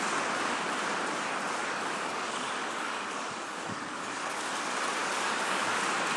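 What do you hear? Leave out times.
A large audience applauding in a big stone basilica.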